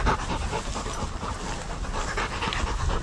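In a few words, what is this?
dog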